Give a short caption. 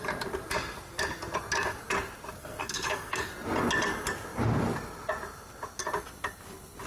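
Two open-end wrenches clinking and scraping against a steel nut and bracket as the pivot bolt on a Camso UTV 4S1 front track's angle-of-attack adjuster is tightened, in a run of irregular metallic clicks.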